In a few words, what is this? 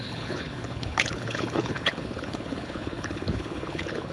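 hook baiting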